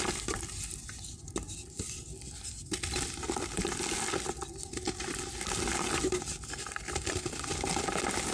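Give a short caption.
Soft grey dirt blocks crushed and crumbled by hand over a bucket of water: a continuous gritty crunching and crackling as the blocks break apart and crumbs and powder fall into the bucket.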